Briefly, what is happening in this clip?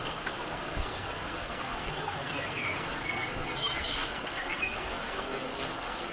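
Steady noise of running water, with faint short bird chirps scattered through.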